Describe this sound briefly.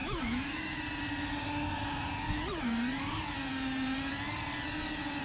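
FPV racing quadcopter's brushless motors and propellers buzzing in flight, a steady high-pitched drone sound.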